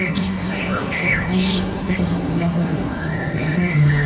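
Birds chirping and calling: a string of short whistled notes that rise and fall in pitch, over a faint low steady hum.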